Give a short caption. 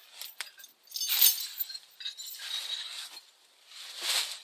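Dry leaf litter and brush rustling and crunching in irregular bursts as a person moves and handles brush on the ground.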